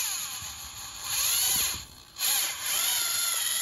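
Electric drill turning a paddle mixer through thinset mortar, its motor whine rising and falling in pitch as the trigger is eased on and off for a slow mix. It cuts out briefly about two seconds in.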